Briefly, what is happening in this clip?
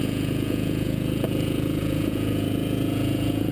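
Small outboard motor pushing an inflatable dinghy.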